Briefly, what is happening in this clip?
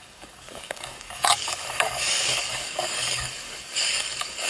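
Handling noise from a shotgun with a camera mounted on its barrel as the gun is raised.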